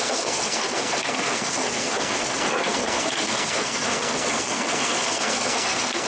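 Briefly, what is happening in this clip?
Wood lathe running with a square-cornered bowl blank spinning, while 400-grit abrasive paper is held against the inside of the turning bowl.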